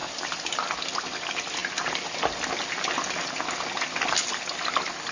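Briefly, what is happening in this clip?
Whole quails deep-frying in hot oil: steady sizzling and bubbling, dotted with many small crackles and pops.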